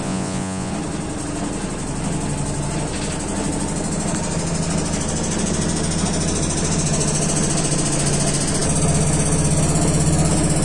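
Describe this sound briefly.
Whirlpool washing machine on its spin cycle, set to 1200 rpm.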